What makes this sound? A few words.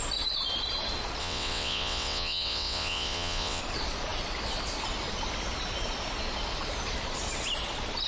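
bird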